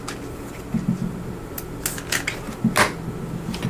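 2018 Panini Prizm football cards being handled and flipped through: soft slides and small clicks of the glossy cards against each other, with one sharper snap about three seconds in.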